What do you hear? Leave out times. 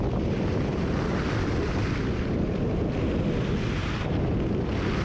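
Wind buffeting a skier's camera microphone during a fast run down groomed corduroy, with the hiss of skis carving firm snow in repeated turns.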